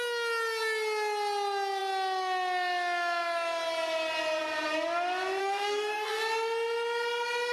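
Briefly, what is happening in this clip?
Rotating outdoor tornado warning siren sounding a wail: one strong tone sliding slowly down.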